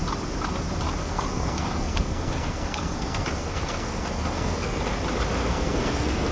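City street traffic rumble with wind on the microphone, and a run of light, evenly spaced clicks that fades out about two thirds of the way in.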